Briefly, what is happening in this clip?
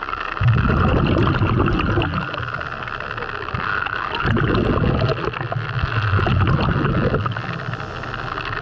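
Underwater sound of a diver breathing on a regulator.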